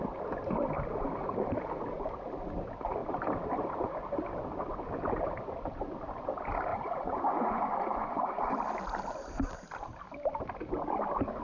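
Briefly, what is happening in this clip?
Water splashing and gurgling around a kayak.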